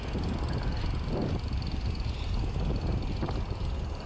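Wind rumbling on the microphone over a steady haze of city traffic noise.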